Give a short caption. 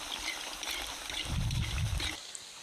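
Jibe goja dough pastries deep-frying in hot oil in an aluminium kadai: a steady sizzle with scattered crackles.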